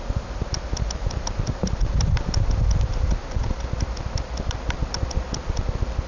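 Wind buffeting the microphone with a low rumble, and a run of short high-pitched ticks or chirps, about three or four a second, starting about half a second in and stopping near the end.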